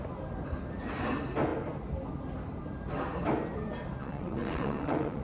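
Restaurant dining-room ambience: a steady low hum with short bursts of voices now and then.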